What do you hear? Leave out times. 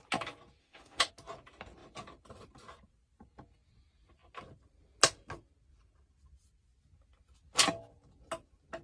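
Metal clamps handled and tightened onto a steel seat pan: irregular clicks, clanks and knocks, several ringing briefly like metal on metal, with two sharper clanks in the latter half.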